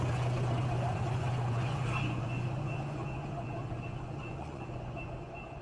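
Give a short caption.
Metra EMD F40PH diesel locomotive pushing a departing commuter train, its engine's low steady hum fading as the train pulls away under power.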